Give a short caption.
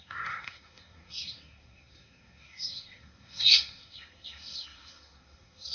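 Indian ringneck and Alexandrine parakeets chirping and squeaking in short, scattered calls while beak-feeding.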